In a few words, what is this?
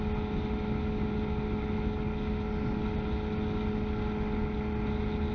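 ultralight aircraft engine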